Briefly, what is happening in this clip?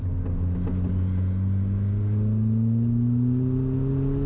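Ford Fiesta ST180's turbocharged 1.6-litre four-cylinder engine, breathing through a 3-inch aftermarket exhaust and induction kit, heard from inside the cabin under hard driving.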